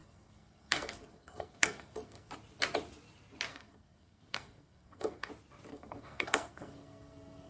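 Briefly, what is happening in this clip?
Sharp clicks and knocks from the key and ignition switch of a Honda Beat scooter, about ten of them at irregular intervals.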